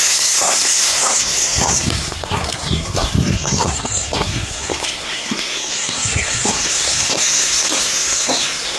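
Footsteps on dirt and gravel from someone walking with a handheld camera, irregular scuffs and crunches with camera handling rumble about one and a half to four and a half seconds in. A few short high chirps sound over a steady hiss.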